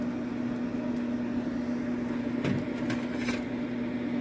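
Steady hum of a Pit Boss vertical pellet smoker running. About two and a half and three and a half seconds in come two brief metal clatters, from steel tongs and an aluminium sheet pan as a rack of ribs is lifted out and set down.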